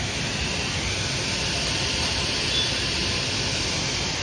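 Steady hiss at a charcoal kebab grill with meat skewers cooking over the coals, even throughout with no distinct clicks or tones.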